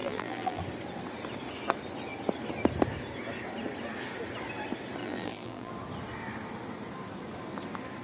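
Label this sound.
insects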